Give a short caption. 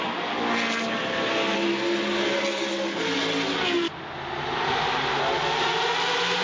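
Race car engines at full throttle on the circuit, the note climbing, dropping and climbing again through gear changes.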